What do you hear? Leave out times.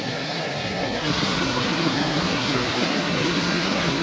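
Steady rushing wind and sea noise on a ferry's open deck, with wind on the microphone.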